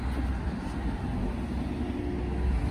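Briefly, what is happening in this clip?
A train running past close by.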